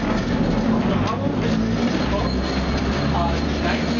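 Electric interurban car Sheboygan Light, Power & Railway 26 under way, a steady low running sound of its motors and wheels on the rails, with people talking faintly in the background.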